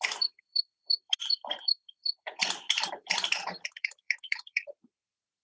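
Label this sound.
spanner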